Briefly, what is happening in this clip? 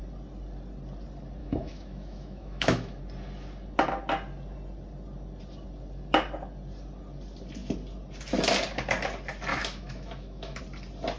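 Glassware knocking and clinking on a stone countertop as tall drinking glasses are set down and ice cubes are dropped into them. The sound comes as scattered sharp knocks, some ringing briefly.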